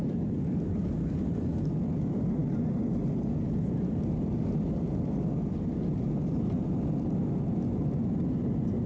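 Airbus A320 cabin noise during the takeoff roll: the engines at takeoff thrust and the aircraft rolling fast on the runway make a steady, loud, low rumble.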